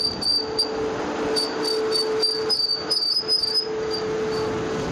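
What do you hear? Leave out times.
Wheels of a South Western Railway electric multiple-unit train squealing on curved track as it moves slowly, with a steady two-pitched squeal, one low and one high, held almost throughout over the rumble of the wheels.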